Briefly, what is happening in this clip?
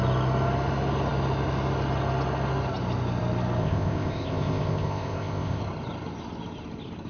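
Kubota M6040 SU tractor's four-cylinder diesel engine running steadily while it cultivates a flooded rice paddy.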